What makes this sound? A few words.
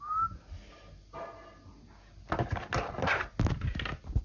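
phone handling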